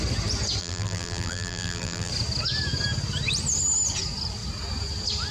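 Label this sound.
macaque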